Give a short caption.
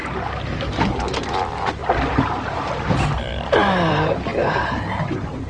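Steady low hum of a fishing boat, with wind and water noise.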